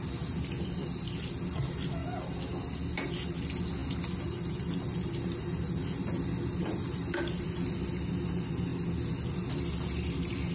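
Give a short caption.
Sink faucet running steadily, water splashing over a wet kitten held under the stream, with a few short clicks.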